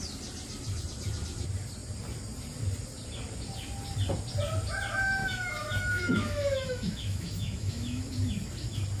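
A rooster crowing once, a long call of about three seconds midway through. A faint, even ticking of about three a second runs behind it.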